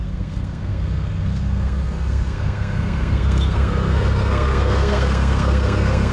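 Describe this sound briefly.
Road traffic passing close by.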